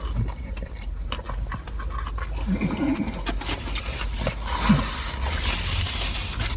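A person quietly chewing a mouthful of fish sandwich, with faint crunching and small mouth sounds.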